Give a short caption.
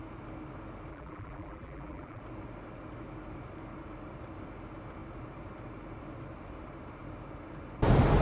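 Outdoor highway ambience in several cuts: steady vehicle and road noise on wet pavement.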